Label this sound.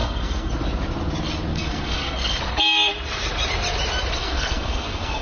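vehicle horn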